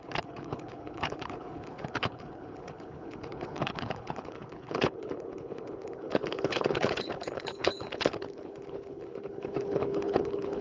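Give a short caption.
Lime electric scooter in motion: a continuous rattle and clatter as it runs over the street, with a steady faint motor whine underneath.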